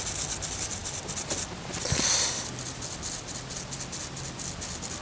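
Thin plastic film crinkling and rustling under fingers as it is pressed and smoothed over water, in small scattered crackles with one louder crinkle about one and a half seconds in.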